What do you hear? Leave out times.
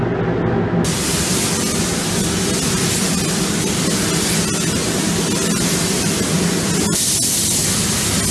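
Gravity-feed paint spray gun hissing steadily as it lays a coat of paint, over a steady low hum.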